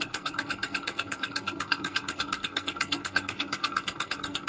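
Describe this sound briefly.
Small model Stirling engine running, its piston and crank linkage clicking in a fast, even clatter with each turn of the flywheel.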